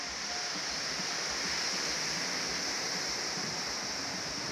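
Sea surf breaking and washing up a sandy beach, a steady rush of water.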